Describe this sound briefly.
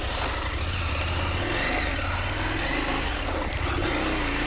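KTM 890 Adventure's parallel-twin engine running at low speed as the bike is ridden through a bog, its pitch rising and falling with the throttle.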